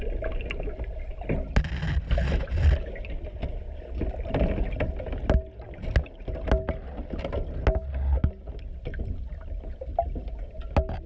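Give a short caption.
Underwater water noise as picked up through a camera housing.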